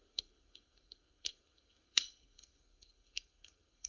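Sparse small metal clicks and ticks, the loudest a little past two seconds in, as a thin tool pries at the stubborn retaining clip on the back of a brass lock cylinder plug, which has not yet come off.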